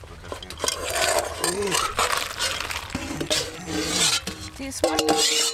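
Cooked macaroni shells tipped from a pot into a pot of fried vegetables and stirred with a metal spoon: wet scraping and clinking of metal cookware.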